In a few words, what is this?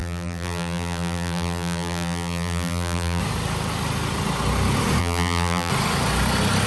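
car engine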